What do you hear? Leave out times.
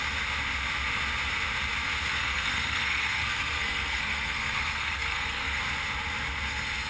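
Wind rushing over a helmet-mounted microphone on a moving Suzuki V-Strom 650 motorcycle, with the bike's V-twin engine running underneath. It eases off for a while.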